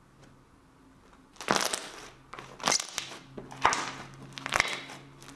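Purple glue slime being folded and pressed down by hand, crackling and popping as trapped air bubbles burst. The pops begin about one and a half seconds in and come in loud bunches roughly once a second.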